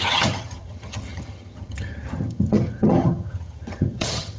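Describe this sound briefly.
A small pointed tool clicking and scraping as it prises the front grille off a Dali Katch G2 speaker, with the speaker body shifting and rubbing on a wooden tabletop. Irregular clicks and scrapes.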